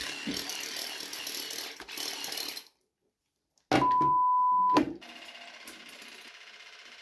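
Bitvae C2 cordless water flosser running, its pulsing jet hissing into a ceramic sink basin, cutting off about three seconds in. About four seconds in comes a steady one-second bleep tone, the loudest sound. After it the flosser runs again with its nozzle in the mouth: a quieter, steady pulsing hum.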